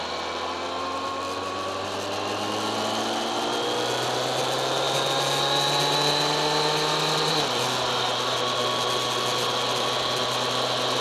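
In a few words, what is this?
motorcycle engine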